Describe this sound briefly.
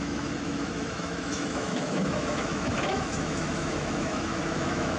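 CAT 320D hydraulic excavator and diesel truck engines running while rock and dirt are loaded into a dump truck, with a few sharp knocks of stone.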